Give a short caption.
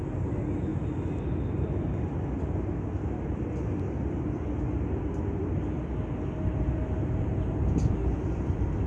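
Steady low outdoor rumble: wind buffeting the microphone over the distant hum of the city and harbour traffic below.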